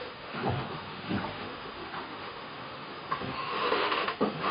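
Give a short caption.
Handheld camera handling noise in a small room.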